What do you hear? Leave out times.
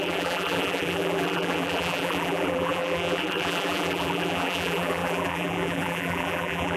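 A pack of winged 358 sprint cars racing on a dirt oval, their 358-cubic-inch V8 engines running at full throttle in overlapping, shifting pitches. The sound swells and eases several times as the cars pass.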